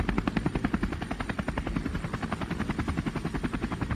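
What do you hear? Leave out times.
DJI Phantom 2 quadcopter's motors and propellers buzzing steadily, heard through the GoPro camera mounted on it, while the drone descends under its failsafe return-to-home.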